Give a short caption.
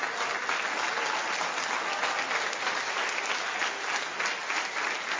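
Sustained applause from a large hall full of delegates clapping, a dense, steady ovation that neither swells nor fades.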